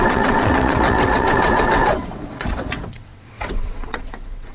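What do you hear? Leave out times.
Domestic electric sewing machine stitching a seam at steady speed, its motor whine under rapid needle strokes.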